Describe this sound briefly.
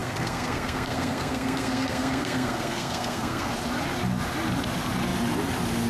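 Several racing stand-up jet skis' engines droning steadily across the water, pitch wavering as they accelerate and turn through the buoy course.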